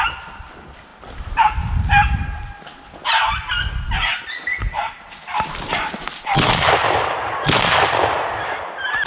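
Beagles baying on a rabbit, a string of short pitched yelps, then two shots from a Browning A5 semi-automatic shotgun about a second apart, each a sharp blast with a long echo.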